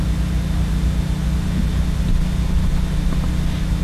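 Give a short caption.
Room tone.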